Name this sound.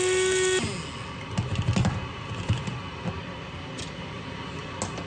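coffee grinder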